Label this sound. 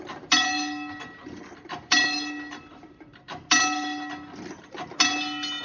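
crossing bell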